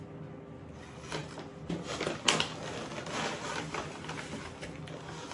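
Paper takeout bag rustling and crinkling as a hand rummages inside it, with a few sharp crackles and light knocks about one to two seconds in.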